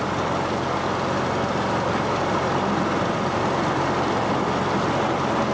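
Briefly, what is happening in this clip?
Cessna 172's four-cylinder piston engine and propeller running steadily at taxi power, heard inside the cabin.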